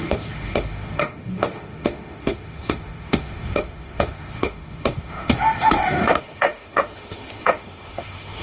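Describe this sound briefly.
Tall wooden pestle pounding sliced lemongrass in a large mortar.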